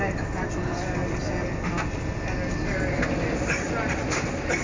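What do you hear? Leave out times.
Inside a moving double-decker bus: a steady engine and road rumble with short rattles and clicks from the bodywork and windows.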